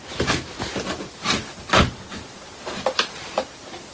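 Hands handling a hard plastic Capri tool case: faint taps and knocks, the loudest about two seconds in, then a few light clicks near the end as the case's latch is worked.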